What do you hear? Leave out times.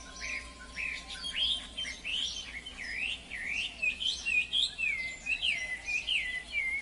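A chorus of small songbirds chirping and twittering without a break, many short quick calls overlapping.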